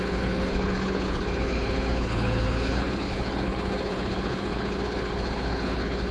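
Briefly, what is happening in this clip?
CAT M314F wheeled excavator's diesel engine and hydraulics running steadily as its bucket digs out a dead tree stump.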